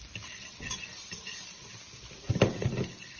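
Guanciale sizzling as it roasts in its own rendered fat in a stainless steel pan, stirred with metal tongs that knock and scrape against the pan several times, loudest about two and a half seconds in.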